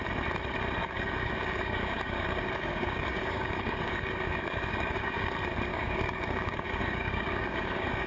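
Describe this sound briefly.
Kubota tractor's diesel engine running steadily at working speed, driving a rotary cutter (bush hog) through grass. The spinning cutter blades add to the noise.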